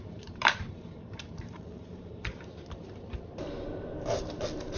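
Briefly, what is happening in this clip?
A raw tilapia being cut and cleaned by hand. Scattered short scrapes and clicks.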